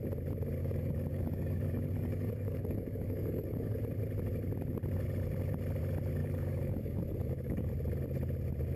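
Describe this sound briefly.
Rat rod's engine running at a fairly steady cruise speed while driving, breathing through a home-built intake and Stromberg carburetors.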